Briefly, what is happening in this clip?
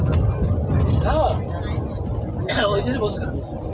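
Steady low rumble of a car driving, heard from inside the cabin.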